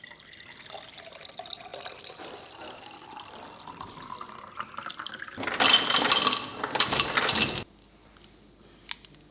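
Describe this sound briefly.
Water poured from a glass carafe into a drinking glass, the pouring note rising in pitch as the glass fills.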